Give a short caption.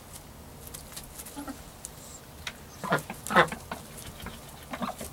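Ducks calling softly.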